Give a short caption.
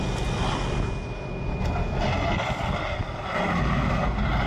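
A fire engine's pump and engine running steadily to supply the hose lines.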